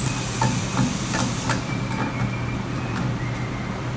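A few light, scattered clicks of a hex key and small screws being handled on a lathe bed as the bed-to-base screws come out, over a steady low hum.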